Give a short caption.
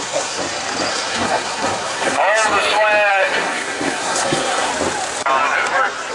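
Diesel pickup engines pulling a sled under full load.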